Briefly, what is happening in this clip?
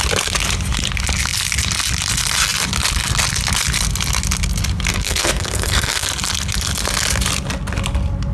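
Crinkly plastic-foil wrappers rustling and crumpling in hands, in two long spells with a short quiet gap between them.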